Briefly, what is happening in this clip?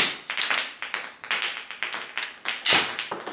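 Wooden rubber-band-powered ping pong ball revolver being worked and fired repeatedly.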